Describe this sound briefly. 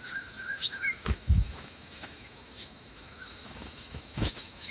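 A steady, high-pitched drone of insects runs throughout.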